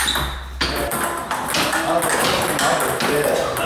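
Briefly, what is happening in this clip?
Table tennis rallies: the plastic ball clicking off the rubber bats and bouncing on the table in quick succession, with voices in between.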